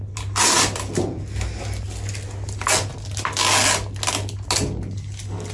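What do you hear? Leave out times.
Flower stems and foliage rustling and crinkling as hands gather and straighten a large bouquet, with a few sharper tearing crackles, over a low steady hum.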